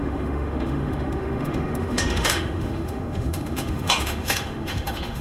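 Light metal clicks and clinks of a nut, washer and bolt being fitted and hand-tightened on the mount bracket of a bicycle front rack, scattered and more frequent in the second half, over a low steady hum.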